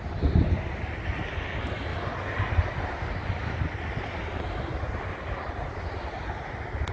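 Thunderstorm wind buffeting the microphone: a steady rushing rumble. Louder gusts of noise come in the first second, as a car goes by on the road.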